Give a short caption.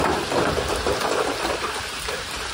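Steady rain pattering, a dense, even hiss of many small drops ticking close by.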